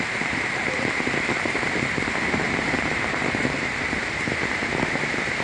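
Heavy rain falling steadily on leaves and ground: an even hiss filled with countless small drop ticks.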